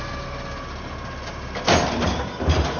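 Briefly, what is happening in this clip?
Garbage truck at work.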